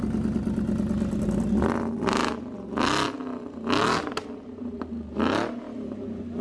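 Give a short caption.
Ford 5.0 Coyote V8 in an old-school Ford F-series pickup, idling steadily.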